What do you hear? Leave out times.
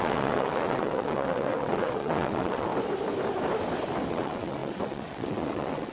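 Wind buffeting the microphone.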